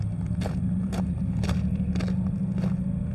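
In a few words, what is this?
footsteps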